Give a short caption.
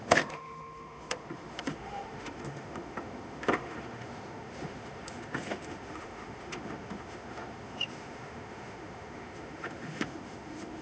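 Scattered clicks, knocks and rubbing as a serpentine belt is worked by hand onto the pulleys of a Ford Duratec 3.0L V6, with a breaker bar holding the tensioner back.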